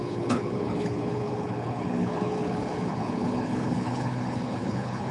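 Steady mechanical hum of running machinery with several held tones, and a single click about half a second in.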